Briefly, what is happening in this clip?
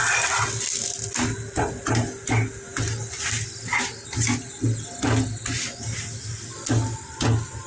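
A garlic paratha frying in a little oil in a nonstick pan, sizzling, while a steel spatula taps and scrapes against the bread and pan.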